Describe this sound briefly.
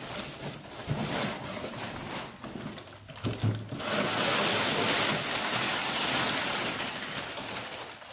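A cardboard box lid is opened with scattered scrapes and knocks.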